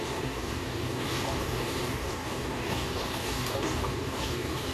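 Chicken stock splashing and sloshing in a stockpot of sautéed vegetables as it is poured in and stirred with a wooden spoon.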